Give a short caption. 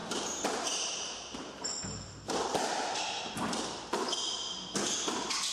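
Squash rally: the ball cracking off rackets and the court walls in a steady run of sharp hits, with short high squeaks of sneakers on the hardwood floor, all echoing in the enclosed court.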